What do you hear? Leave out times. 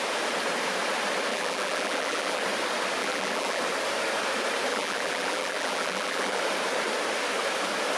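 Shallow river rushing over rocks, water spilling in a small cascade over a stone: a steady, even rush of splashing water that never lets up.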